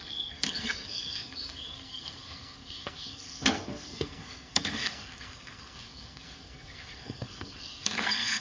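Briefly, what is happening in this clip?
Scattered clinks and knocks of a wire skimmer and metal tray against a large metal wok, over a steady high insect drone.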